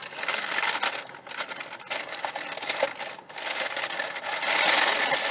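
Paper takeout bag rustling and crinkling as it is handled, loudest near the end.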